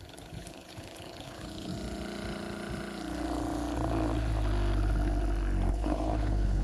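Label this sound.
massage gun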